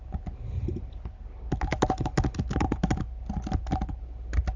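Typing on a computer keyboard: a few scattered keystrokes, then a quick run of keystrokes from about one and a half seconds in until near the end.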